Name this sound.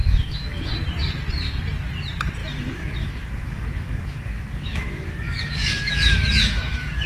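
birds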